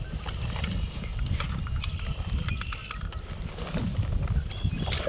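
Wind rumbling on the microphone and small waves lapping at a boat's hull, with clicks and knocks of the fish being handled and a brief beep at the start. Near the end comes a splash as a largemouth bass is dropped back into the lake.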